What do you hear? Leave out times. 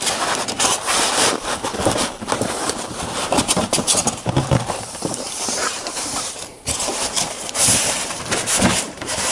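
Polystyrene foam insert scraping and squeaking against the cardboard box as it is worked up and out by hand, a tight fit. Irregular rubbing and scratching broken by many sharp clicks and crackles.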